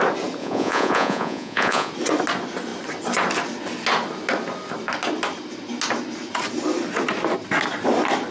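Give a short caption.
Clear plastic transparency sheet and a 3D-printed plastic visor frame being handled: irregular sharp clicks and crinkles as the hole-punched sheet is worked onto the frame's pegs.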